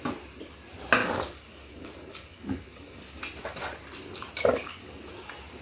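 Close-miked eating noises: chewing and smacking on fried chicken and a knife tapping and scraping on a wooden cutting board, in short irregular sounds. Two are louder, about half a second in and just under four and a half seconds in.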